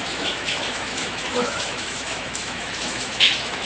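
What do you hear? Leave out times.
Steady rain falling, an even hiss with a constant patter of drops and an occasional louder drop.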